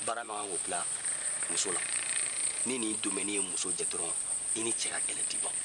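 A man speaking in short phrases, over a steady high-pitched chirring of field insects that runs on without a break.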